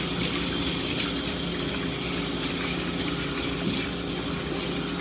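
BathMaster dog-bathing system's pump humming steadily while water sprays from its hose onto a dog's short coat during rinsing.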